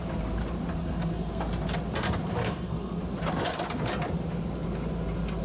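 JCB backhoe loader's diesel engine running steadily as the bucket cuts into an earth bank, with a few sharp scrapes and knocks from the bucket and soil. The loudest knock comes just under three and a half seconds in.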